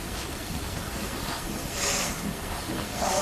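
A boy breathing hard through his nose and teeth while eating extremely sour candy: a short sharp breath about halfway through, then a longer, louder breath near the end with a faint wavering voiced tone in it.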